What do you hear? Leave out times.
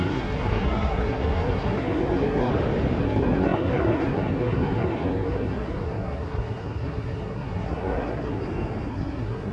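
Airbus A320-family airliner's twin CFM56 turbofan engines at takeoff thrust as it lifts off and climbs away. A loud, steady jet roar.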